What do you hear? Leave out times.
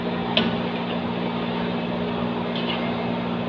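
Ragi nachos deep-frying in a large kadai of hot oil: a steady sizzle over a low steady hum, with a few short clinks of the wire skimmer against the pan.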